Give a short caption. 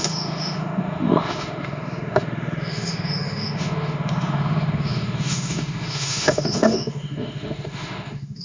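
Night crickets chirping in short pulsed trills.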